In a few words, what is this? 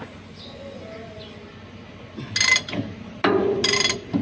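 ratchet wrench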